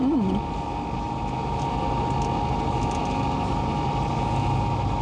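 Steady hum of a car's engine and road noise heard inside the cabin while driving.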